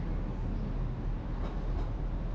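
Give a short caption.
City street traffic.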